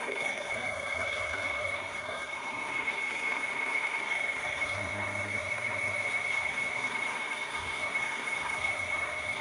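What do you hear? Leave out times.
Small DC motor of a homemade mini aquarium pump running with a steady high-pitched whine, over water splashing from the outlet tube into a glass tank.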